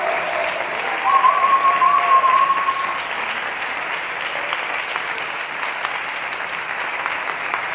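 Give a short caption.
Concert hall audience applauding steadily after a chamber orchestra performance.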